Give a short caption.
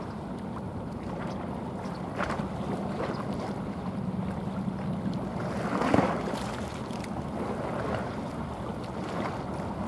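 Steady low engine hum of a small coastal sand carrier passing by, mixed with wind buffeting the microphone and the wash of water.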